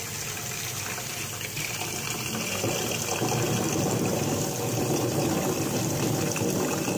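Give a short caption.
Kitchen tap running, its stream splashing onto eggs in a stainless steel pot as cool water fills it to rinse the just-heated eggs.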